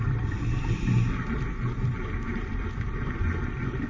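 Steady underwater noise on a dive camera's microphone: a low rumble with a hiss over it and a few faint clicks.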